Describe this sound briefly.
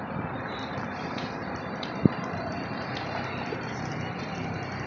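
Road traffic noise from a line of cars and a city bus.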